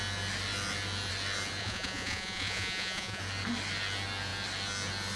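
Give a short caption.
Electric hair trimmer running with a steady buzz.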